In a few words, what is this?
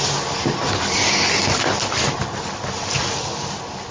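binder pages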